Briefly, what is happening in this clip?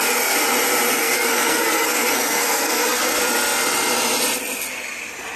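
Power tool grinding steel, most like an angle grinder.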